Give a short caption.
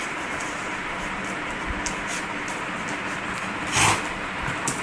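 A puppy and an adult dog play-fighting.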